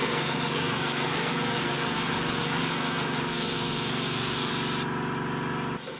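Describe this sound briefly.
Sieg SC4 lathe running while a parting tool cuts through threaded bar stock in the three-jaw chuck, parting off a nut.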